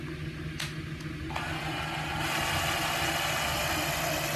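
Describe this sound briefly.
Cordless drill driving a 6 mm tap to cut threads in a 3D-printed PLA bracket.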